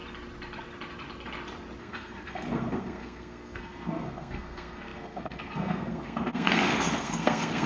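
Dry cereal poured from a cardboard box into a ceramic bowl: a dense, loud rattling patter through the last second and a half or so, after a few quieter short handling sounds.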